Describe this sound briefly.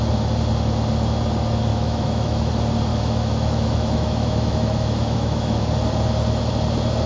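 Light single-engine propeller airplane's engine and propeller droning steadily in flight, with a constant rush of airflow noise behind it.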